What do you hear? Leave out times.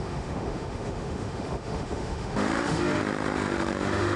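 Dirt bike engines revving and held on the throttle as the bikes are ridden on the back wheel, the engine note rising and falling.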